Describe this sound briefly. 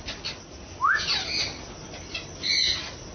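Parrots calling.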